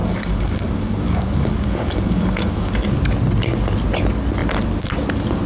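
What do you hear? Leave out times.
Close-miked biting into and chewing a piece of toasted bread topped with shredded ham: irregular small crunches and wet mouth clicks.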